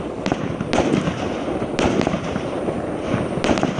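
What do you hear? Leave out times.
Multi-shot consumer firework cake firing a run of aerial shots.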